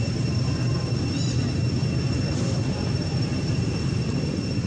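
Outdoor ambience: a steady low rumble under a thin, steady high tone, with one short high chirp about one and a half seconds in.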